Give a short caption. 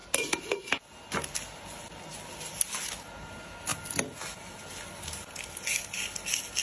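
Raw meat being handled and prepared.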